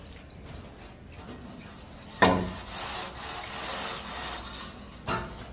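A plasterer's long straight-edge board being handled against a freshly plastered wall: a sharp knock about halfway through, then a couple of seconds of rough scraping against the plaster, and a second knock near the end.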